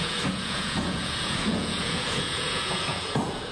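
Funicular car standing in its station: a steady loud hiss over a low rumble, with a few faint knocks.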